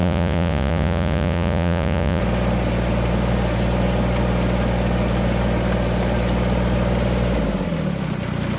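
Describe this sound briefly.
Kubota BX24 compact tractor's diesel engine running at a steady speed while its front loader is worked.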